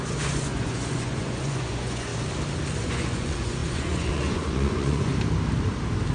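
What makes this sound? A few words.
traffic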